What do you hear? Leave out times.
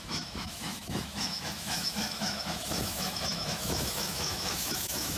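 FS class 640 steam locomotive 640.003 working through, its exhaust chuffing in a quick, even beat over a steady hiss of steam, growing louder as it draws near and passes.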